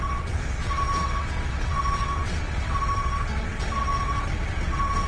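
Truck reversing alarm beeping six times, about once a second, over a low engine rumble; both stop together about five seconds in.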